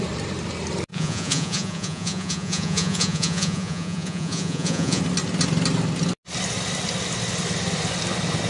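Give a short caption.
Steady roadside traffic noise, a low rumble of car and motorbike engines going by, with a few sharp clicks from the cooking now and then.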